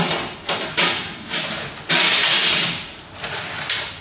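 Plastic bag holding drain tubes and a filling funnel rustling and crinkling in several irregular bursts as it is handled.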